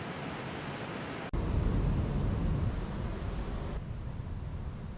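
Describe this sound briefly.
Steady rush of water pouring over a mill dam spillway and churning in the pool below.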